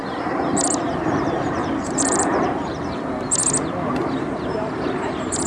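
A small bird gives four short, very high chirps, each a quick run of notes, spaced a second or two apart, over a steady background hubbub.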